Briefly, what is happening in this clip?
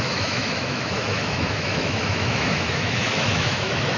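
Atlantic surf washing against sandstone sea cliffs.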